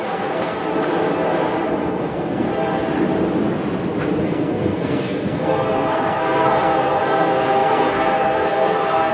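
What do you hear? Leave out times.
Freight cars rolling slowly past with wheel clatter.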